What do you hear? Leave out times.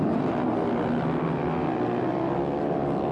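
Racing motorcycle engines running loud at high revs, their pitch wavering slightly.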